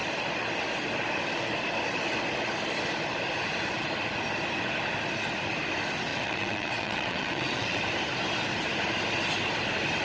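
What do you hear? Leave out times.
Freight train cars rolling steadily past on the track: a continuous rolling noise of wheels on rail, with a steady high-pitched tone over it.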